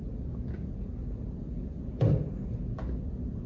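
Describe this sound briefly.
Sneakered feet stepping up onto and down from a wooden step box in quick step-ups: a few soft taps and knocks.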